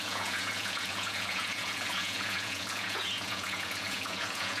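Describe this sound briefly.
Potato slices sizzling and crackling in hot frying oil.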